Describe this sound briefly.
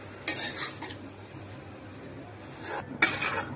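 Spatula stirring and scraping shredded cabbage, tomato and capsicum around a metal wok in about five short bursts, over a faint steady sizzle of the vegetables frying.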